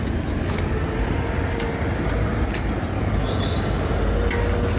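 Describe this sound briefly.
Road traffic in a town street: a steady low rumble of passing vehicles with a faint engine-like hum, and scattered light clicks.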